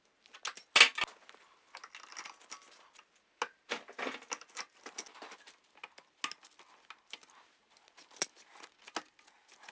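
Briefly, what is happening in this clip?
Fantic trial motorcycle's rear drive chain and chain tensioner being handled and worked by gloved hands: irregular metallic clicks, rattles and scrapes in short clusters.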